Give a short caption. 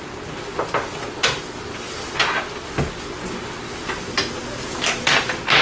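Plastic laptop being handled on a wooden desk: a scattering of short clicks and knocks.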